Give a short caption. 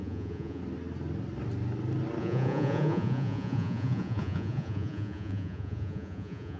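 A motorcycle's engine draws closer and passes close by.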